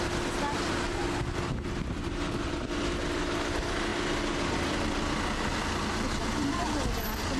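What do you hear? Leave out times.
Voices of an outdoor crowd over a steady low rumble.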